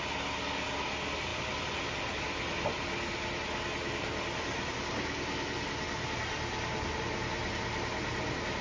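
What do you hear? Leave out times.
Band sawmill running, its band blade ripping a teak log lengthwise.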